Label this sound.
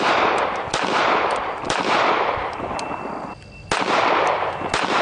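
handgun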